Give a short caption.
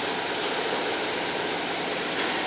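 Conveyors and multihead weigher of a plastic-parts packaging line running: a steady mechanical noise with a thin high whine and an occasional light click.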